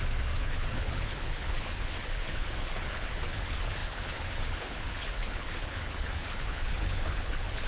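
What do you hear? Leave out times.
Steady rain falling on a roof.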